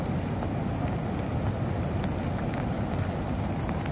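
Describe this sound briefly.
Steady rain and gusting wind.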